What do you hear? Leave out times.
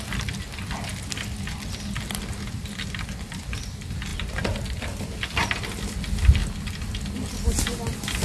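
Pieces of fish frying in oil in a pan on a portable gas camping stove: a faint sizzle with scattered crackles, and a metal spoon scraping and clinking in the pan as the pieces are lifted out. The crackling has mostly died down, the sign that the fish is fried through.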